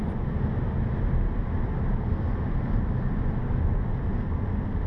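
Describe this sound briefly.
Seat Leon FR 184's 2.0 TDI diesel engine under hard driving, heard from inside the cabin, its pitch rising as it pulls up through the revs a couple of times over a steady road and tyre rumble.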